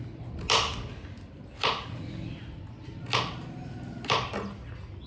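Kitchen knife chopping carrot on a plastic cutting board: five separate cuts at an uneven pace, about a second apart, each a sharp knock of the blade on the board.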